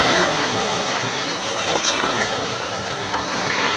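Small sea waves washing over a rocky shore, with a steady wash of foaming water that slowly fades.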